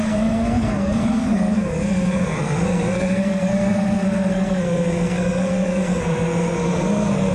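FPV racing quadcopter's brushless motors and propellers buzzing steadily in flight, the pitch wavering slightly with throttle changes and dipping briefly about two and a half seconds in.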